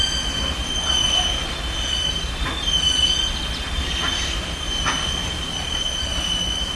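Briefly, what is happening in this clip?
Freight wagon wheels squealing on the rails, a steady high-pitched squeal that wavers a little, over a low rumble from a slow loaded iron-ore train, with a few sharp clicks.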